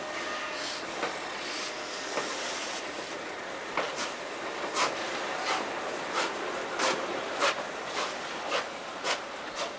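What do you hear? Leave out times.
Victorian Railways R class 4-6-4 steam locomotive R766 moving off slowly, with steam hissing in loud surges from the open cylinder drain cocks.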